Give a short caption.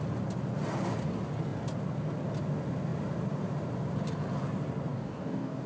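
Heavy truck under way, heard from inside the cab: a steady engine drone with tyre and road noise and a few short knocks. The noise grows louder.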